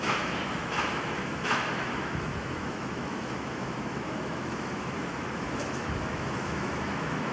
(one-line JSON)
{"title": "Ambient sounds from the Xingfuyicun 8th alleyway (upside the Worker Stadium north Rd) - Ambient sounds from the Xingfuyicun 8th alleyway", "date": "2021-09-21 18:03:00", "description": "This site is mapped and based on the satellite image. You will hear the sounds of the residential area consist of engines ignition, urban construction and some misty ambient voices by the pedestrian.", "latitude": "39.93", "longitude": "116.44", "altitude": "48", "timezone": "Asia/Shanghai"}